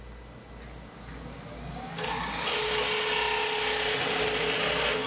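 Power tool working a metal frame tube. It builds over the first two seconds, runs steadily with a whine for about three seconds, then stops shortly before the end.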